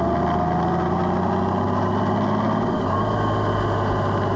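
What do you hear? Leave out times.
Honda Gold Wing DCT's flat-six engine running on the move.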